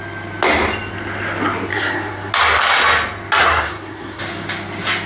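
Metal clamps being taken off and set down, giving a few sharp clanks and knocks, three of them close together in the middle, over a steady low hum.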